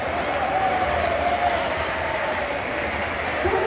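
Audience in a large hall applauding, with a voice calling out in a long, wavering cry over the clapping.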